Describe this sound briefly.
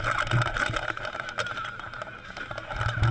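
Spectator crowd noise in a ski-race grandstand, a steady din running throughout.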